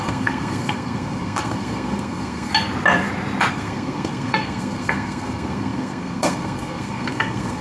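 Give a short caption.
Dough balls being rolled out into rounds with a wooden rolling pin on a board.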